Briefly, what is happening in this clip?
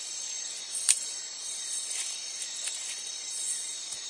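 Night insect chorus: several high, steady trills layered together.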